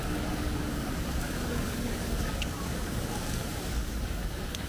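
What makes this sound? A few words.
traffic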